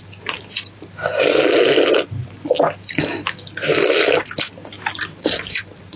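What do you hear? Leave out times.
Close-miked chewing of balut (boiled duck egg with embryo): wet biting, crunching and smacking clicks.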